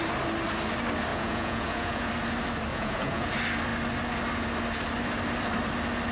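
Cat 319D LN hydraulic excavator's diesel engine running steadily while the boom and bucket are worked.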